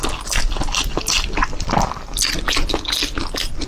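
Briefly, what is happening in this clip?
Chewing of a translucent starch dumpling with a meat filling (fen tuo), with a quick run of short mouth clicks and smacks.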